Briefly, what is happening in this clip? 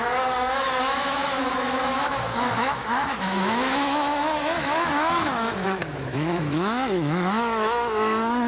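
Dirt bike engine revving hard under load as it climbs a steep dirt hill, its pitch swinging up and down again and again as the throttle is worked.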